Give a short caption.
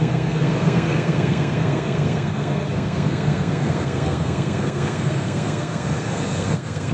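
Steady road noise of a car driving.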